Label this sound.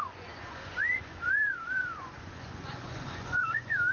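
hill myna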